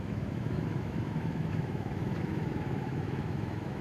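Steady low rumble of road traffic, with motorbike engines running.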